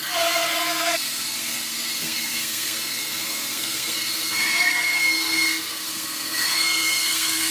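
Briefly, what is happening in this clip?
Bandsaw cutting through a thick timber, a steady machine sound whose tone shifts as the wood is fed into the blade.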